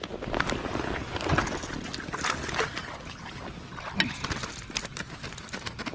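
Small largemouth bass splashing at the surface as it is reeled to a kayak on a baitcasting reel and scooped into a landing net, the splashing mostly in the first half. Scattered clicks and knocks from the reel, rod and net being handled.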